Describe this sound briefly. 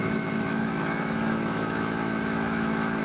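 Motorcycle engine running at a steady pitch while riding along at an even speed, with wind and road noise on the microphone.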